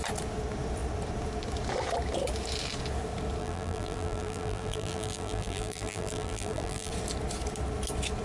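Metal bait dropper on a fishing line lowered into an ice hole: a short soft splash about one and a half seconds in as it enters the water, then scattered small clicks and ticks from the line and a small reel being handled, over a steady hum.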